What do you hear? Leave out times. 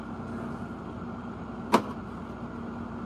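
Steady hum of a vehicle idling while stopped.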